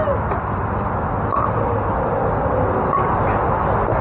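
Pickleball paddles striking a plastic pickleball in a rally: two sharp pocks about a second and a half apart, after a fainter hit at the start.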